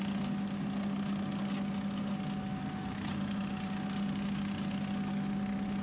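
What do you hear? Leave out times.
John Deere 2038R compact tractor's three-cylinder diesel running steadily under load, driving a rotary cutter that is chopping down dry corn stalks.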